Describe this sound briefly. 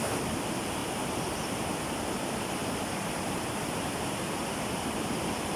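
Rushing floodwater of a rain-swollen creek pouring over rocks: a steady, loud rush of water.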